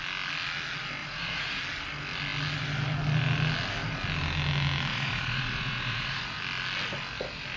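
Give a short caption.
Cordless electric hair clipper running as it shaves off short hair.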